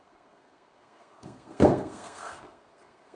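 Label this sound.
thuds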